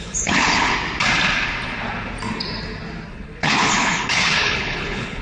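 Frontenis rally: four sharp cracks of the rubber ball, in two pairs of racket strike and ball hitting the front wall, each ringing out in the frontón hall's long echo.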